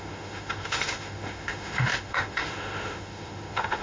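Clear plastic packaging tray and plastic model rail vehicle being handled: scattered sharp clicks and crackles, the loudest a pair about two seconds in and a quick cluster near the end.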